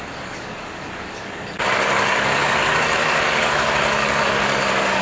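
Steady rumble of an idling vehicle engine that jumps abruptly louder about one and a half seconds in, with a single sharp click near the end.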